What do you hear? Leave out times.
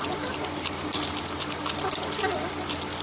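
Metal utensils clinking and tapping on stainless steel bowls while eating.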